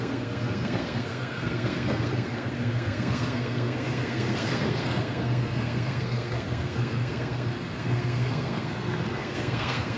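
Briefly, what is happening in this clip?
Double-stack intermodal container cars of a freight train rolling past: a steady, loud rumble of steel wheels on rail, with clicking as the wheels cross rail joints. Now and then there is a faint high wheel squeal.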